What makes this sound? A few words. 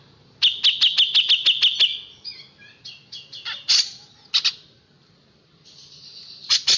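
bulbul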